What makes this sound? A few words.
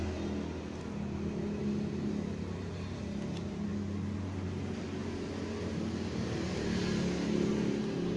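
vehicle traffic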